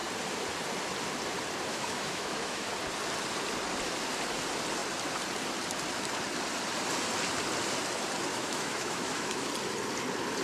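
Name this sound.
river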